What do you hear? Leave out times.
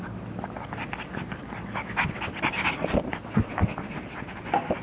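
English bulldog puppies panting and snuffling close to the microphone, with irregular short clicks and knocks as a puppy noses right up against the camera.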